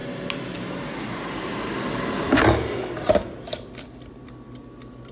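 Air fryer running with a steady fan hum. About two and a half seconds in, the basket is pulled out with a few loud clunks and the hum stops, leaving the mechanical timer dial ticking about three times a second.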